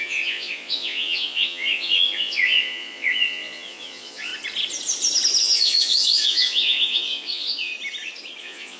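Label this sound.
bird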